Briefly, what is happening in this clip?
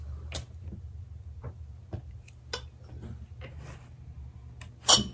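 Metal rods and plastic frame pieces of a mini greenhouse being handled and fitted together: small scattered clicks and taps.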